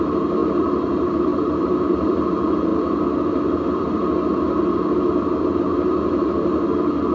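Steady road and wind noise from a moving Jeep, picked up by a camera mounted low at the front axle, with a constant rush and no distinct knocks or changes.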